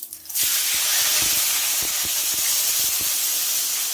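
A whole gourami fish slid into plenty of hot oil in a wok: a few small clicks, then about half a second in the oil starts sizzling loudly and keeps on steadily, with scattered pops and crackles.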